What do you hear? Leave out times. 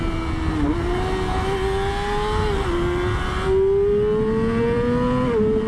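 Yamaha R6 RJ15's 600 cc inline-four accelerating under load.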